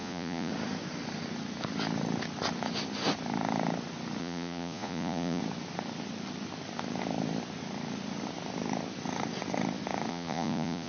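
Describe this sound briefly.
Persian kitten purring faintly and steadily, the low purr pulsing in a slow rhythm. A few sharp clicks sound over it.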